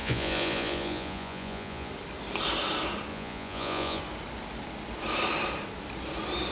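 A man breathing in and out through his nose, faintly: about five breaths, some with a slight whistle, and a small click just after the start.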